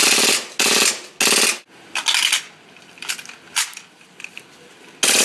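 KWA MagPul FPG airsoft gun firing short full-auto bursts, each a rapid rattle of shots lasting a fraction of a second. Five bursts come close together, then a lull with a single sharp shot about three and a half seconds in, and another burst near the end.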